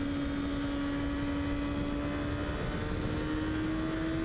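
Kawasaki ZX6R's inline-four engine running hard at high revs in a low gear, its pitch holding steady, dipping slightly about three seconds in, then climbing slowly, with wind rushing past.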